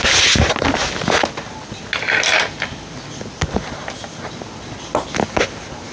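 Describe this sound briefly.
Handling noise: a string of knocks, clicks and rustles as things are moved about on a table.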